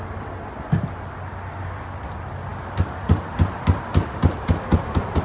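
A hammer striking expanded-metal gutter-guard mesh against a flat bench to flatten out a raised bend. There is one knock about half a second in, then from about halfway a steady run of quick strikes, roughly four a second.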